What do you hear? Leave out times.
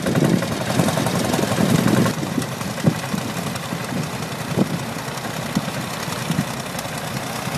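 Vintage tractor engines running as a line of old tractors drives past one after another.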